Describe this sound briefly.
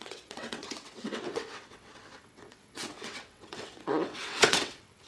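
Hands handling blind-box toy packaging and its contents: an irregular run of taps, clicks and rustles.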